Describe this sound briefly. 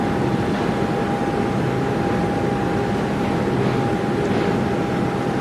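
Steady drone of a passing river cargo barge's engine, with a thin steady whine running through it.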